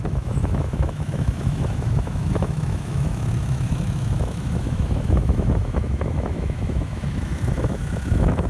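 Motor scooter traffic heard from the back of a moving motorbike: a steady low rumble of small engines and road noise, with no break.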